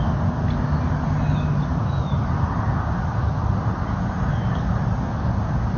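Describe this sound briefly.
Outdoor dawn ambience: a steady high-pitched insect drone with a few faint, short bird chirps over a low background rumble.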